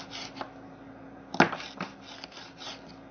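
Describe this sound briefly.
Kitchen knife slicing small hunting sausages into thin rings, the blade tapping on the cutting board in two runs of quick strokes.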